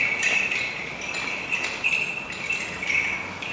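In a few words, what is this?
censer bells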